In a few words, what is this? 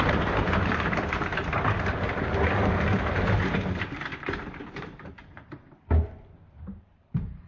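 running water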